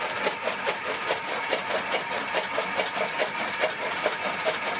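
Chaff cutter running and chopping green fodder stalks as they are fed in, its blades cutting in a fast, even rhythm of about five strokes a second over a steady machine hum.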